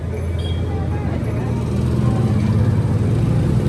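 A motor vehicle's engine running nearby with a steady low hum, growing slightly louder, over general street traffic noise.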